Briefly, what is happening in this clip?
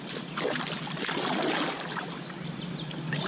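A hooked giant snakehead thrashing at the surface, making irregular splashes and water sloshing.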